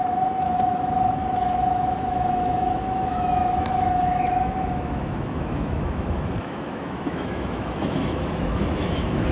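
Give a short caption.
Nankai electric train running through a station at speed: the rumble of the cars and the clickety-clack of wheels over the rail joints.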